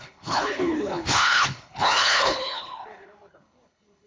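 A man's loud, harsh, distorted shouting through a microphone and PA, two drawn-out calls that rise and fall in pitch, the first and loudest about one and a half seconds in. The sound fades away about three and a half seconds in.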